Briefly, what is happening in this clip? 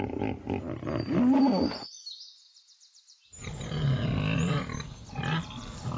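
Pig grunting in two long bouts, with light bird chirps in the background between them.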